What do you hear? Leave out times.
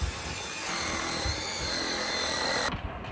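A cordless stick vacuum cleaner runs with a steady rush and a wavering high motor whine.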